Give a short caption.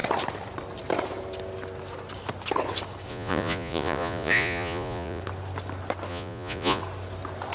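Sharp, irregular knocks of tennis balls bouncing on a hard court and players' footsteps between points, over a low hum of the stadium.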